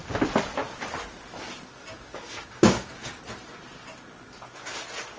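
Someone rummaging at a wall shelf or cupboard: a cluster of small clicks and knocks, one sharp knock about two and a half seconds in, then fainter scattered clicks.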